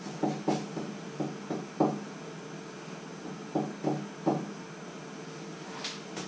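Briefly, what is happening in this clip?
Fingers drumming on a wooden cutting board and countertop.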